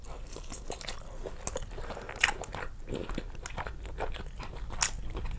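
Close-miked mouth sounds of biting meat off a pork rib and chewing it, a dense run of small wet clicks and crackles.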